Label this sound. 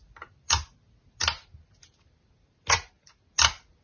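slime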